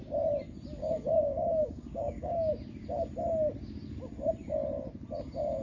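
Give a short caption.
Doves cooing.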